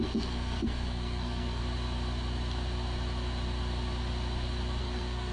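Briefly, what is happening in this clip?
Hard drive with corrupted disk firmware spinning with a steady hum.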